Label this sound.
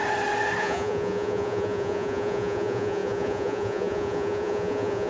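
bandsaw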